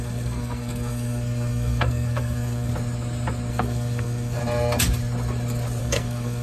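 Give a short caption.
Vintage chemical photobooth's carousel drive: a steady electrical hum.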